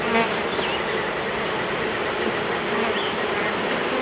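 Honey bees buzzing steadily around an open hive.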